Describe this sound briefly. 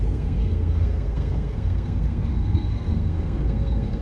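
Steady low rumble of a passenger ferry's engines heard from the open outside deck, with wind gusting on the microphone and a faint steady hum above it.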